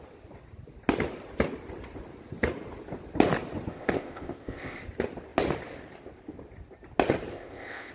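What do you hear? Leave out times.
Aerial fireworks bursting.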